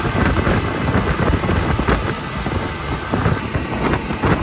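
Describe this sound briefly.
Boat running across a river: heavy wind buffeting on the microphone and the hull knocking on the water, with a faint steady whine from the motor underneath.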